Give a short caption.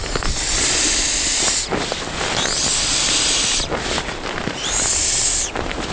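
Air hissing out of an inflatable sleeping pad's valve in three rushes as the pad is pressed and rolled up to deflate it, with fabric rustling in between.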